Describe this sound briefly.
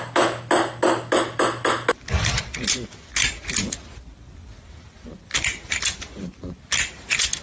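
Sharp clicks and taps in quick runs, with short pauses between them: a cat batting at a hard plastic toy.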